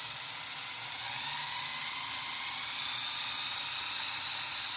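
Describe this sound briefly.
RC car's Traxxas electric motor and gear drivetrain spinning the wheels free on a stand, powered by a 7.2 V NiMH pack.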